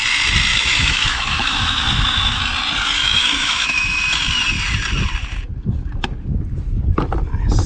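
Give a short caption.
Wind buffeting the microphone, with a string of clicks and clacks as a battery is clipped onto a Nemo cordless underwater hull cleaner and a brush head is snapped onto its hex chuck.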